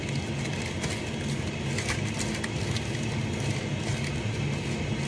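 Hands mixing oiled raw chicken and potato chunks in a paper-lined baking tray, giving scattered soft crackles and rustles, over a steady low hum.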